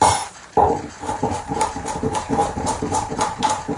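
Kitchen knife slicing bell peppers on a bamboo cutting board: a quick run of blade knocks, about four a second, with a sharper knock about half a second in.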